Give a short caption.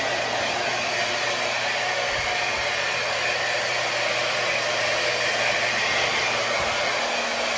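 Hair dryer blowing steadily, a constant rush of air over a motor hum, as the puppy is dried after her bath.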